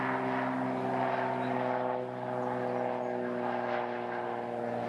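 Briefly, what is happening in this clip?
Cessna 182P Skylane floatplane's piston engine and propeller running steadily as it flies a low landing approach past.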